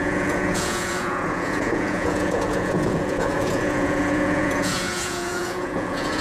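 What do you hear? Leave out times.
Japa 700 circular-saw firewood processor, PTO-driven by an electric three-phase power pack, running through its cut-and-split cycle on sycamore logs.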